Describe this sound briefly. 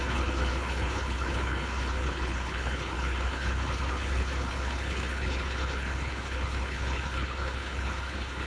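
Tractor engine running steadily under load as it pulls a cotton planter through the field, fading slightly as it moves away.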